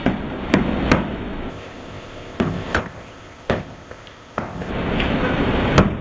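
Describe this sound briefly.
Aerial fireworks shells bursting.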